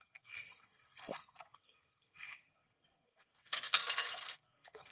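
Water sloshing and splashing in a stainless steel pot dipped in shallow river water, with a few small splashes and then one loud burst of splashing water, just under a second long, about three and a half seconds in.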